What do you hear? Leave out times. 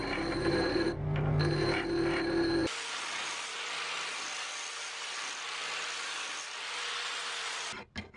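A bench grinder runs while a small steel part is ground against its wheel, which gives a loud, steady grinding hiss.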